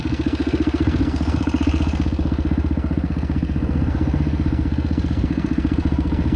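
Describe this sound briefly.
Dirt bike engine idling steadily, with no revving.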